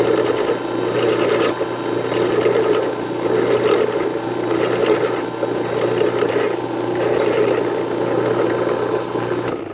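Benchtop drill press running, its bit drilling through a kydex holster shell, the cutting noise swelling and easing about once a second over a steady motor hum. The motor is switched off near the end and winds down.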